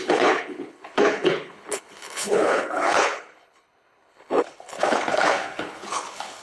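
Plastic toy dump truck knocking and scraping on a wooden floor as a young monkey climbs on and pushes it: several sharp knocks and rattling scrapes, cut by about a second of dead silence midway.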